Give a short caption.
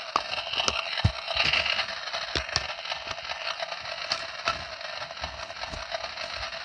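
Plastic toy cooking pot and lid being handled close to the microphone.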